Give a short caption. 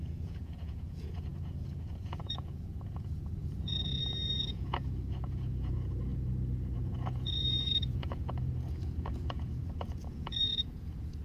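Garrett metal-detecting pinpointer giving its high-pitched pulsed alert in four short bursts as it is swept over the hole near a buried target, over a steady low rumble. Soft clicks and scrapes of a knife digging in soil.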